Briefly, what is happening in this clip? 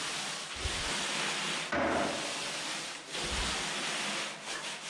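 Panda fixateur paint roller rolling primer onto a plastered wall: a steady rubbing swish of the wet roller nap on the surface.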